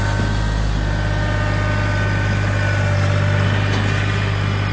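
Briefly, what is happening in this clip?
John Deere 3025E compact tractor's three-cylinder diesel engine running steadily.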